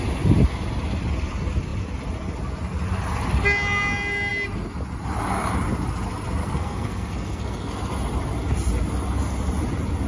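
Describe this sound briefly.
A bus engine idling close by with a steady low rumble.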